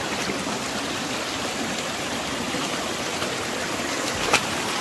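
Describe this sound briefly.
Shallow mountain stream running over and between boulders: a steady rush of water with trickling.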